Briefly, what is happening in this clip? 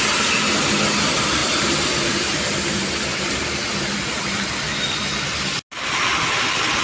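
APSRTC Super Luxury bus and heavy trucks driving through standing floodwater: diesel engines running under a steady hiss of tyres throwing up water.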